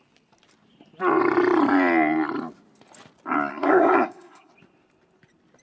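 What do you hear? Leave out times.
Animal calls: three deep, bellowing calls that bend in pitch.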